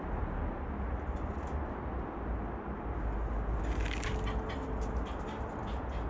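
Birds feeding at a peanut dish on a platform feeder: a quick flurry of light clicks and taps from beaks and feet about halfway through, then a few scattered taps, over a steady low rumble.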